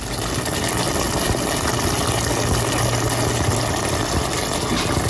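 Thick beef chili simmering in an enameled cast-iron Dutch oven: a steady bubbling with many small scattered pops.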